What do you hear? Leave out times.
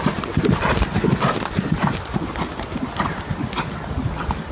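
Hoofbeats of a ridden horse moving over a sand arena surface: a faint, uneven run of soft thuds.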